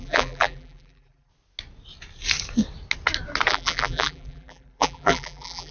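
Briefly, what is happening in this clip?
Food being handled during cooking prep: irregular crunching and scratching with sharp taps.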